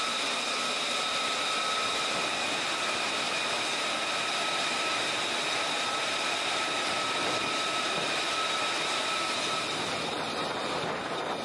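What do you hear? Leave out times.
F-35C Lightning II jet engine running: a steady high whine made of several held tones over a loud rushing hiss.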